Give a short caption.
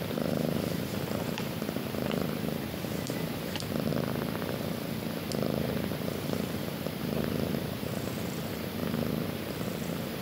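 A domestic cat purring softly.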